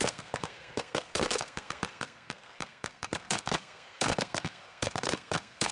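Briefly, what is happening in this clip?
AK-47 assault rifle and other rifles on a firing line shooting in quick, irregular succession.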